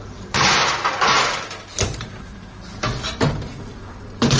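Knocks and bangs of a stainless-steel counter cabinet and its door being handled, with a rustle about half a second in and the loudest bang near the end. A steady low electrical hum runs underneath.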